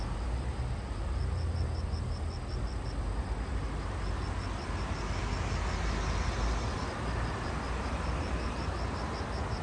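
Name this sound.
insects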